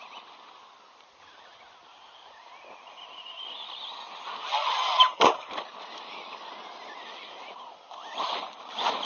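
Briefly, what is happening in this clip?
Electric RC monster truck's brushless motor and drivetrain whining over dirt, swelling and fading as the truck accelerates, turns and passes close.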